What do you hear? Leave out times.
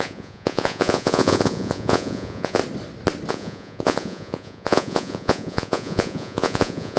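Fireworks going off on the ground.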